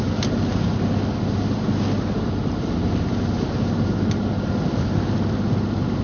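Wind buffeting the microphone and water rushing along the hull of a sailboat under way, a steady rush with a low hum underneath.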